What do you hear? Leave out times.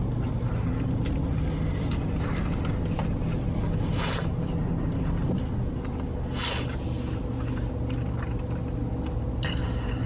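Chewing and the rustle of paper food packaging over the steady low hum of an idling car in the cabin.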